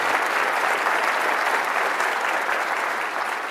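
A large audience applauding, a dense steady clatter of many hands clapping that begins to fade near the end.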